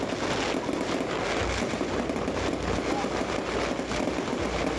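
Fireworks display: aerial shells bursting in a dense, rapid stream of crackling pops, with deeper booms joining from about one and a half seconds in.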